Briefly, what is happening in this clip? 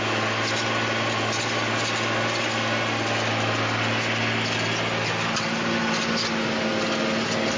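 John Deere 8100 tractor's six-cylinder diesel engine running steadily under load while pulling a disk ripper through the field, heard from inside the cab.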